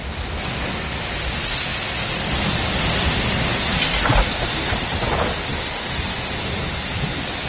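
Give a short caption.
Strong wind gusting through trees and buffeting the microphone with a low rumble.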